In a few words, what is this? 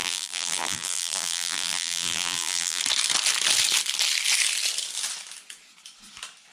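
plastic wrap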